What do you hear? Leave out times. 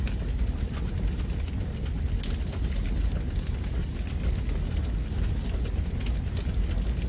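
Fire burning in a fireplace: a steady low rumble of flames with a few sparse, faint crackles.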